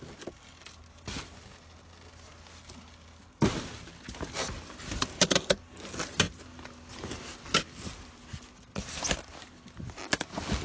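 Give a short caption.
Rummaging through dumpster trash.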